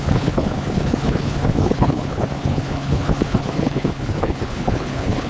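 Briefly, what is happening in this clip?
Motorboat engine running steadily at speed, its tone held constant. Wind buffets the microphone and the churning wake rushes beneath it.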